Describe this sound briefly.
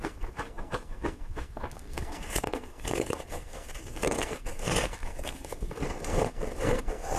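Close-up chewing and crunching of soft, powdery ice coated in matcha powder: a continuous run of small crunches as mouthfuls are bitten and chewed.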